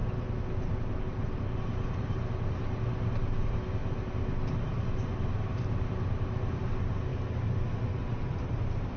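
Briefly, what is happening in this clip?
Hino Profia truck's diesel engine running steadily while driving, with road noise.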